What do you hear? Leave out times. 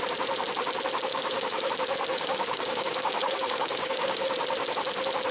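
Steady mechanical hum with a fast, even ticking, heard underwater through a submerged camera towed behind a moving kayak.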